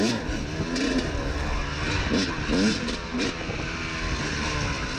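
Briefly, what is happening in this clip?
Yamaha YZ250 two-stroke dirt bike engine revving up and down, its pitch rising and falling again and again with the throttle as it pulls away and rides a rough trail.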